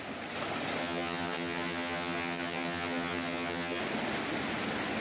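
Steady rushing hiss of a shallow, rocky forest stream. It grows a little louder about half a second in, as a lit firecracker starts fizzing out smoke. There is no bang.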